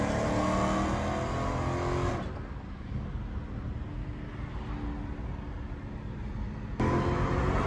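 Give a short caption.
Dodge Charger V8 heard from inside the cabin at highway speed, running steadily.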